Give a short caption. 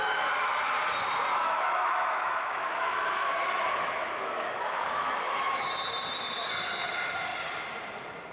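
Many high voices shouting and calling over one another in a large, echoing sports hall during a volleyball rally, with a few sharp ball hits cutting through.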